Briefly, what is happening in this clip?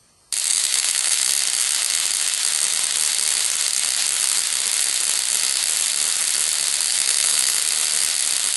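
Ruhmkorff induction coil running, its high-voltage spark discharging across the electrode gap over a glass plate in a steady, loud buzz.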